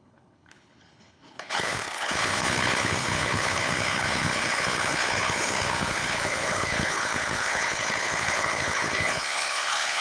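Corded electric drill starting up about a second in and boring steadily into brick, a loud even motor whine over a rough grinding of the bit in the masonry. Near the end the grinding stops and the motor runs on freely.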